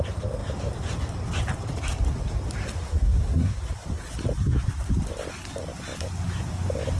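A greyhound running flat out across grass, with dull low thumps loudest about three and four seconds in, over a steady low rumble.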